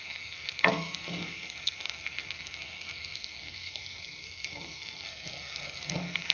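Meat and potatoes sizzling steadily in a saj, a wide iron pan, over wood embers, with a wooden spoon stirring and scraping through them: two strokes about a second in and another near the end.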